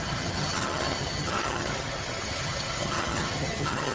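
South Australian Railways 520 class steam locomotive 621 close by, giving short whooshes of steam at uneven intervals over a low rumble, with a faint steady high whine.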